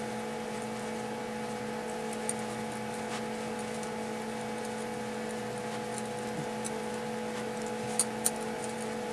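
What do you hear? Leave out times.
Steady electrical hum with a few faint clicks of metal double-pointed knitting needles touching as stitches are worked.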